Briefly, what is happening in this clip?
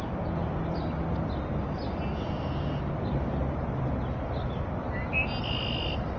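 Outdoor ambience of a steady low rumble and hiss.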